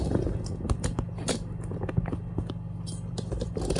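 Plastic lickable cat-treat pouch crinkling and clicking in quick irregular snaps as it is handled, the loudest snap near the end, over a steady low hum.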